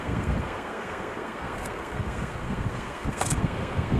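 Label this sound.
wind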